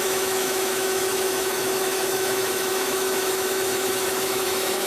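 Tefal Prep'Line 450 W hand mixer on its stand, running at a constant speed with its beaters whipping egg whites in the bowl. It makes a steady motor whine over a whirring hiss.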